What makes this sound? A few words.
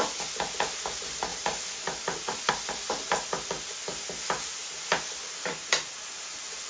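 spatula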